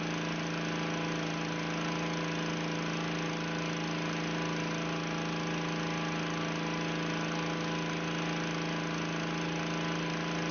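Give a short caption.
Small petrol engine of a hot air balloon inflator fan running steadily, blowing cold air into the balloon envelope during cold inflation.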